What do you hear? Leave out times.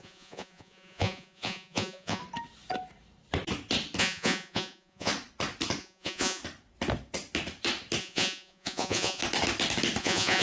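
Hands slapping and patting a block of mashed boiled soybeans to press it into a meju brick.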